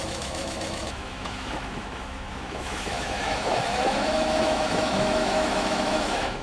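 Industrial sewing machine running at speed with a steady mechanical clatter. About three and a half seconds in, a sustained whine joins it and gets louder.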